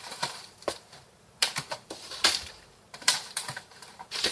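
Light, irregular taps and clicks, about eight of them, as vol-au-vent pastry cases are set down one by one on a baking tray.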